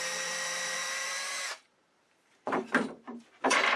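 DeWalt 12V MAX cordless drill running at a steady speed, boring a long bit down through MDF, then stopping abruptly about halfway through. A second or so later come two bursts of knocks and rattles as a cordless drill is set down on the wooden bench.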